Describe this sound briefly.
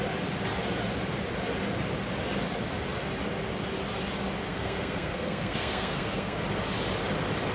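Hardboard production line machinery running steadily, a constant low hum and rumble, with short hisses now and then.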